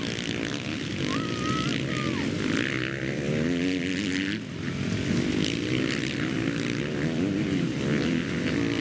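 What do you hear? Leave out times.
Several motocross bikes racing by, their engines revving up and down and overlapping one another without a break.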